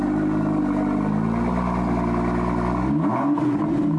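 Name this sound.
car engine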